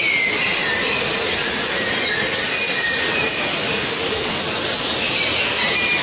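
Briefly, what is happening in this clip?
Tropical forest ambience: many birds calling over one another in short rising and falling chirps, with brief buzzing insect trills and a steady background hiss.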